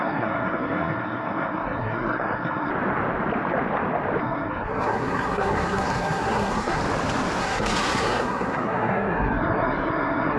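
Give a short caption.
River rapids rushing and splashing close around a whitewater kayak as it runs through white water, a steady dense roar of water.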